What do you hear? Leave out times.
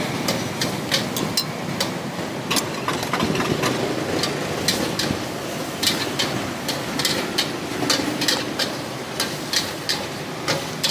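Irregular clinks and knocks of ingredients being handled and put into a glass blender jar, over a steady engine-like hum in the background.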